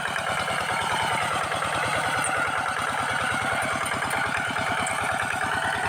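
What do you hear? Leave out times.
Single-cylinder diesel engine of a Quick two-wheel hand tractor running steadily under load as it drags a levelling harrow through tilled soil. It makes a fast, even chugging.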